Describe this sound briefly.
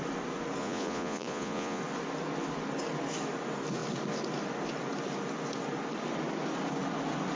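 Steady room hum under scattered short clicks and knocks of plastic and wire cage parts being handled during cage cleaning.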